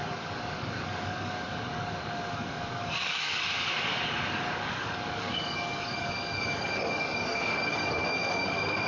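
Moscow Metro train pulling out of a station: a sudden burst of air hiss about two and a half seconds in, then a whine from its traction motors that rises in pitch and grows louder as it picks up speed.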